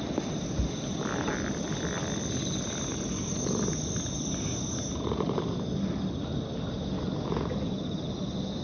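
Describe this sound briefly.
Steady high-pitched chorus of summer insects buzzing.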